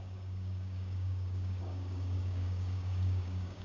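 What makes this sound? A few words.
mechanical hum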